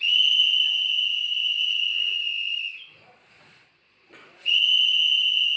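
A drill instructor's whistle blown in two long, steady, high blasts. The first lasts about two and a half seconds, and the second starts about a second and a half after the first ends and lasts about two seconds.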